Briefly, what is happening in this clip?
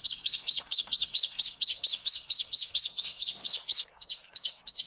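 Female bar-winged prinia (ciblek) calling to draw males.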